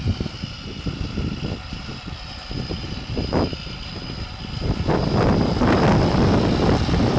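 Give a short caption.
John Deere tractor engine running as the tractor pulls a round bale carrier up to a bale.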